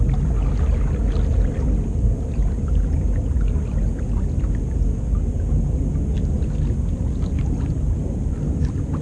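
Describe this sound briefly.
Sea kayak paddled through choppy water: water slapping and sloshing against the hull and paddle, with many small splashes and drips over a steady low rumble.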